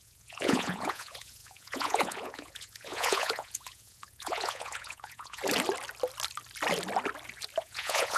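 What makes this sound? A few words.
water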